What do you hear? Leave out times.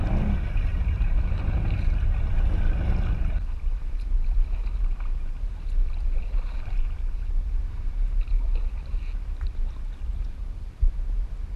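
Motorboat engine running, its pitch swelling and falling several times, over a low wind rumble on the microphone.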